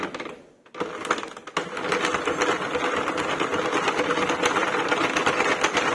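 Plastic circular knitting machine being cranked round, its needles clicking rapidly over the cam track as it knits a round of two-colour Fair Isle. A few light clicks at first, then from about a second and a half in a steady, fast clatter.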